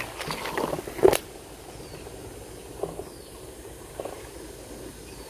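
Branches and needles of a cemara tree rustling and crackling as a climber shifts among them, with one sharp snap or knock about a second in. A couple of faint knocks follow later, and faint high chirps are heard.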